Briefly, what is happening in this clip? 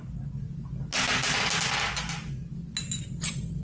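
Acid poured from a glass bottle into a glass graduated cylinder.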